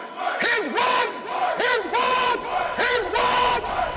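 A quick run of loud, pitched shouted cries, about two a second, each bending in pitch, over a held tone.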